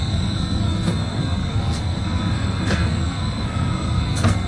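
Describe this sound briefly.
Stadtbahn light-rail car pulling away and accelerating through a tunnel, heard from the driver's cab.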